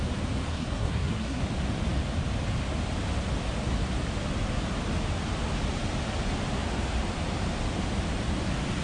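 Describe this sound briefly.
Steady rushing of a rocky whitewater cascade on a river, an even noise without pauses.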